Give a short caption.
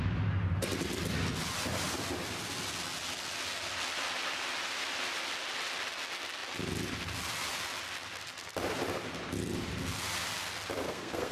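Fireworks display.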